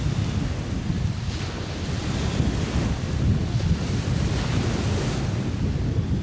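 Wind buffeting the microphone in a loud, steady rumble, with small waves washing onto the beach as a few slow swells of hiss behind it.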